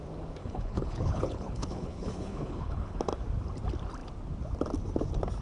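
Wind rumbling on the microphone over water lapping against an inflatable boat's hull, with a scattering of small sharp clicks and taps.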